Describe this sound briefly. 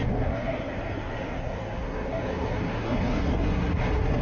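Steady low road rumble and wind noise from a vehicle following a downhill longboarder, swelling and easing with speed.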